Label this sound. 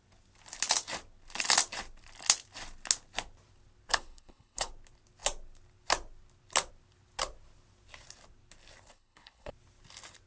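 slime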